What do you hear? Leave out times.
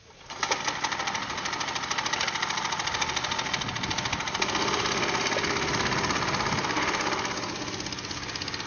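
Small go-kart engine running at high revs as the kart drives round the track.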